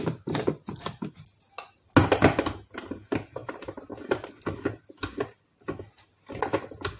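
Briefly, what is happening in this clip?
Plastic blender jar knocking and clicking as it is handled and fitted onto the blender base, a run of irregular clatters and taps; the motor is not running.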